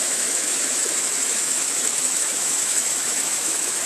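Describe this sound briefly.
Small mountain stream flowing over rocks and little cascades: a steady, even rush of water.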